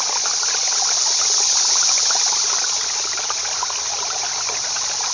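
Steady running water, a trickling, stream-like rush with fine crackling detail.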